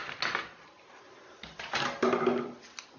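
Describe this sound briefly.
Handling clatter of small metal motor parts and a tool.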